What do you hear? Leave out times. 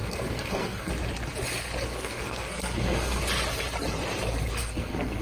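Elephants wading and bathing in shallow dam water close by, water sloshing and trickling over a low wind rumble on the microphone.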